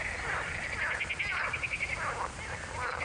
Odervorland Groß Neuendorf-Lebus, Deutschland - pond, frogs
pond near village Groß-Neuendorf, early evening frog concert
(Sony PCM D50, DPA4060)
Letschin, Germany, 31 May 2015, 18:35